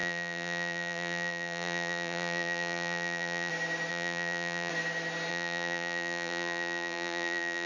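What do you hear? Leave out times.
Mazak 510C vertical machining center running with its spindle turning at a commanded 10,000 rpm: a steady hum and whine made of several even tones, the lowest at the spindle's rotation rate.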